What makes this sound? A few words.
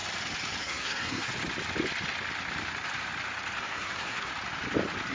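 tractor engine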